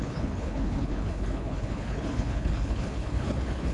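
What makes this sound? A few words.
tram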